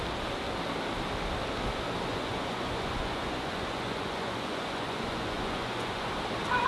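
Caged laying hens giving a couple of short calls about six and a half seconds in, over a steady rushing noise.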